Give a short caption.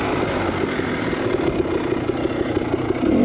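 Dirt bike engine ridden hard off-road, revving up and down again and again as the throttle is opened and closed and the gears change, with short dips where the throttle is shut.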